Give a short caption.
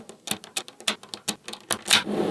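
Small magnetic balls clicking sharply as they snap onto one another, one click after another at an uneven pace, with a few short rattling stretches as rows of balls slide and roll together.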